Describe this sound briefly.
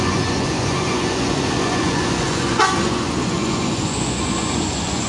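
Heavy diesel trucks running on a steep climb.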